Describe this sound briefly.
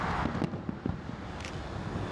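Aerial firework shells bursting: sharp bangs at irregular intervals.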